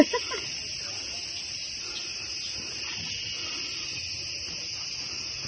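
Steady high-pitched drone of rainforest insects, unbroken throughout, with a brief voice at the very start.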